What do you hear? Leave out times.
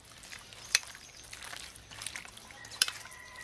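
Hands mixing raw chicken pieces with wet ground spice paste in a steel bowl, with a few sharp clinks against the metal bowl.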